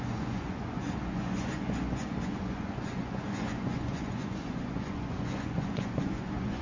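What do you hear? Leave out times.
Marker pen drawing and hatching small circles on paper: faint, quick scratching strokes, over a low steady hum of room tone.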